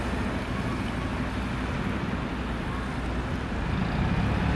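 Volgabus-4298.G4 LNG city buses moving slowly with a steady low engine rumble, growing louder near the end as one bus draws closer.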